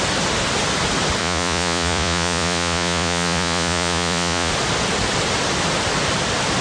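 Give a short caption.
Waterfall pouring down a rock face and rushing through a boulder-strewn creek: a steady, even roar of white water.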